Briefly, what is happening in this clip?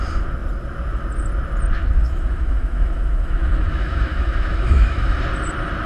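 Wind rushing over the microphone of a paraglider pilot in flight.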